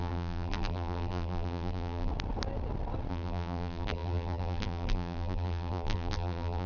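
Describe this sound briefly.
Steady cabin noise of a moving car, a loud low rumble of road and engine, with a dozen or so short sharp clicks at irregular moments.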